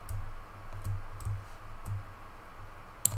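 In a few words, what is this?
computer mouse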